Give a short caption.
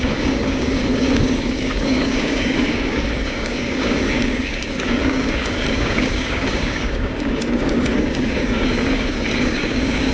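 A mountain bike rolling fast down a dirt trail strewn with loose rock: a steady rushing rumble from the tyres on the ground, with many small clicks and rattles from stones and the bike over bumps.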